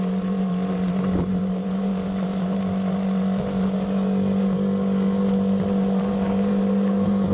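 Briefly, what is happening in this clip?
Engine of the camera vehicle following the cyclists, running steadily at cruising speed.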